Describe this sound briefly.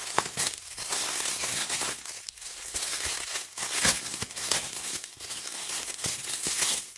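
Wrapping crinkling and tearing as a packet is opened by hand.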